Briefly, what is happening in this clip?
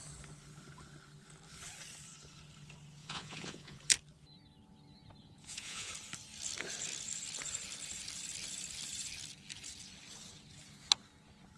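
Low steady hum of a boat's electric trolling motor.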